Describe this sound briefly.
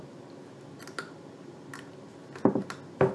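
X-Acto hobby knife trimming fly-eye vinyl mesh film against a wooden table.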